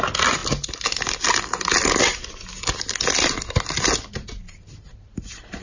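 A foil Cardfight!! Vanguard booster pack being torn open, its wrapper crinkling for about four seconds, then quieter rustling as the cards are handled.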